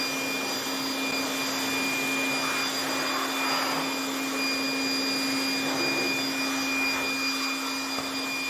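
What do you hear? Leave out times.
DeWalt handheld electric blower running steadily, a rush of air with a constant high motor whine, blowing water out of a split air conditioner's freshly washed indoor coil.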